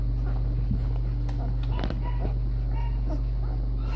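Two-week-old puppies nursing, letting out several short, high squeaks and small whimpers, with a few soft clicks, over a steady low hum.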